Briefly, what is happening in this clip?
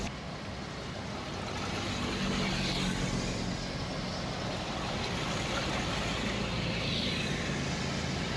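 Vehicles driving through floodwater running across a road: tyres swishing and splashing over a steady rush of water.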